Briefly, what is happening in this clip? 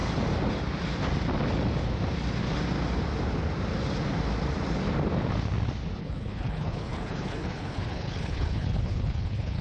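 Two Tillotson single-cylinder go-kart engines driving through torque converters, running under throttle as the kart is driven.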